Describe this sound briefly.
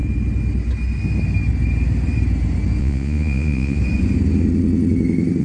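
Ford SVT Lightning pickup's supercharged V8 revving and pulling away, with a steady high whine over the engine note.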